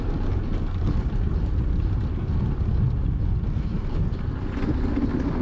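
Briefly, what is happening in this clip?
Wind rushing over an action camera's microphone while riding a bicycle, a steady low rumble.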